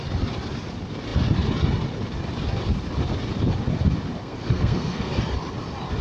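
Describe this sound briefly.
Mumbai suburban local train running at speed, heard from inside the carriage by an open window: a continuous rumble of wheels on rails that swells and dips.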